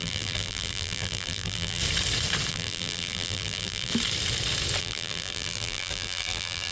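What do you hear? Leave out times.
Freshly caught grayling frying in oil in a pan: a steady sizzle with many small crackles, over a continuous low rumble.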